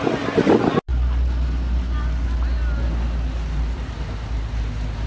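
A few voices over wind and water noise, cut off abruptly just over half a second in; then the steady low drone of a small motorboat's outboard engine running close by.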